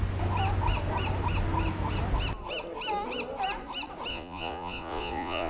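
A bird calling in a fast, even series of short notes, about five a second, over a low rumble that cuts off suddenly about halfway through.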